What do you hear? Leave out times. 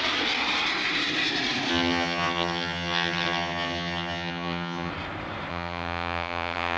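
F-4 Phantom II jet fighter's two J79 turbojets at full afterburner on the takeoff roll: a loud, steady jet noise.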